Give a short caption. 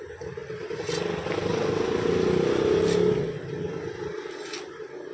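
Fish being scaled against the edge of an upright boti blade.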